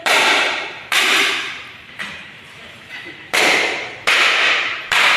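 Broken ceiling board pieces crashing onto a tiled floor littered with debris: six sharp crashes at roughly one-second intervals, each with a short clattering tail.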